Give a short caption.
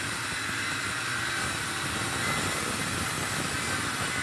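Handheld electric circular saw running steadily as it is pushed through a long cut in a wood panel, a loud continuous whine of blade and motor without pauses.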